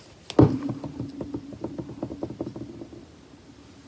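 A plastic glue bottle set down on a wooden tabletop with a single sharp knock about half a second in. It is followed by a couple of seconds of a faint steady low hum under soft, rapid little ticks.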